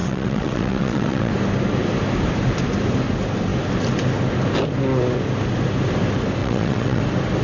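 Car driving on a snow-covered road, heard from inside the cabin: a steady engine hum under loud road and wind noise, with a few light clicks.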